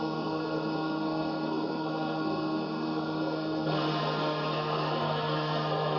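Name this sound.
blower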